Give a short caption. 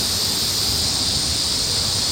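Steady chorus of insects, a continuous high shrill with no break.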